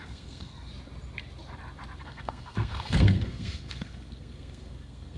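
Bernese Mountain Dog panting in one loud, breathy burst of about a second, about three seconds in, with faint light clicks before and after.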